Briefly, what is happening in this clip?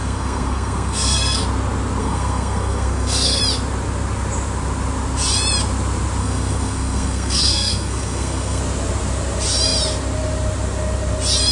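A bird calling.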